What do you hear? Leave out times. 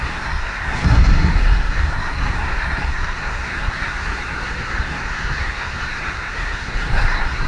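Train running at speed, heard from inside the carriage.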